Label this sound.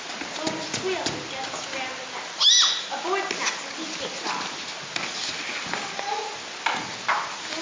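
child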